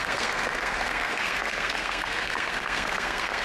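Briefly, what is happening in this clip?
Audience applauding: a steady round of clapping from many hands.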